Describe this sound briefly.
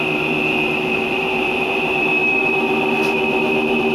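Steady mechanical hum with a high-pitched whine, unchanging throughout, with a few faint clicks.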